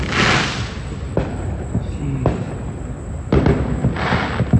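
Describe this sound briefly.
Aerial fireworks going off.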